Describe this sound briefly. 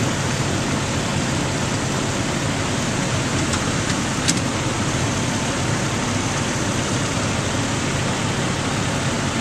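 Fire engine's engine running steadily.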